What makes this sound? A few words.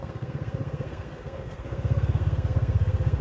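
motorbike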